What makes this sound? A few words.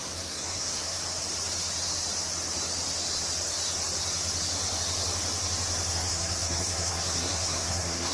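diesel train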